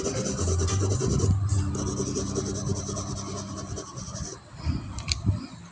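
A coloured pencil scratching and rubbing on paper in quick back-and-forth shading strokes, growing quieter about two-thirds of the way through, followed by a few light taps.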